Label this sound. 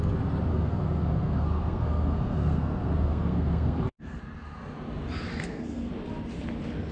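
machinery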